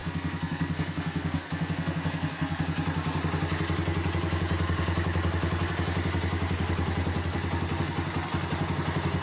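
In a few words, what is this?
motorcycle engine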